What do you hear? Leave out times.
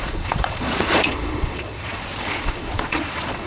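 Steady high-pitched insect trill, with scattered sharp clicks and taps from hands working wire and clamp hardware at a metal post.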